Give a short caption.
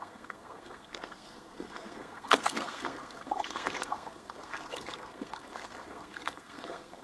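Lake water splashing and lapping as a large carp is released in the shallows and swims away.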